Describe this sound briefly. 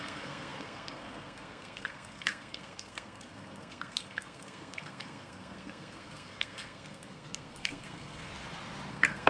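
Yogurt poured into melted butter and oil in a bamboo bowl and stirred with a silicone spatula: wet squelching stirring.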